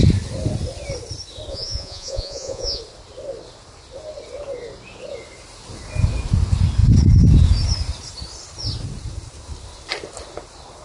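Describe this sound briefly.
Garden birds calling.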